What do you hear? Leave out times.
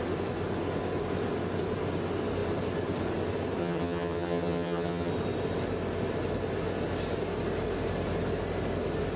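Vögele Super 1900-2 tracked asphalt paver running steadily while spreading asphalt mix, a continuous machine drone from its diesel engine and spreading gear.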